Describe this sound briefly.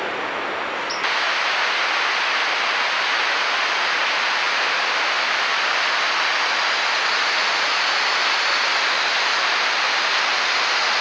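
Steady, even hiss of rainforest ambience as picked up by a trail camera's microphone, with no single call or footstep standing out.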